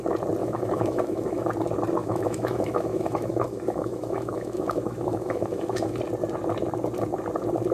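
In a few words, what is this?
boiling pot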